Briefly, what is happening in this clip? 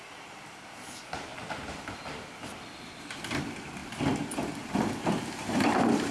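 A small sedan driving across the wooden plank deck of an old one-lane covered bridge.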